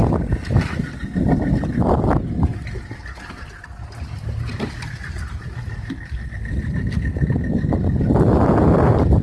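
Wind buffeting the microphone over water sloshing around a small open fishing boat on a choppy sea, louder at the start and again from about two-thirds of the way in, with a faint steady high whine running under it.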